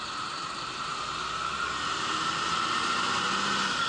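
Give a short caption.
Semi-trailer truck driving up the ferry's steel stern loading ramp.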